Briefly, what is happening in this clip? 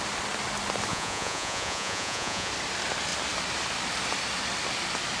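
Steady rain falling on garden foliage and stone paving, an even hiss with a few sharper drips.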